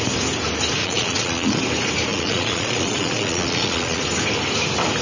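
A steady rushing hiss with a few faint clicks and light knocks.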